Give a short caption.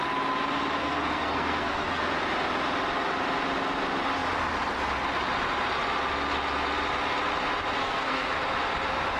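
Car driving on a main road: steady tyre and road noise with the engine running underneath.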